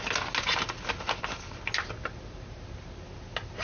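Clear plastic retail bag with a card header crinkling and crackling as hands pull it open: a quick run of small sharp crackles for about two seconds, then only a few scattered ones.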